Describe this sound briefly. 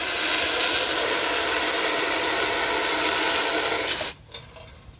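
Water running down a copper rain chain of lotus-shaped cups, spilling and splashing from cup to cup with a steady hiss.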